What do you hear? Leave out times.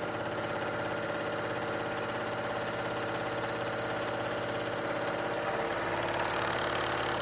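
BERNINA L 890 serger sewing a pin tuck at a steady speed.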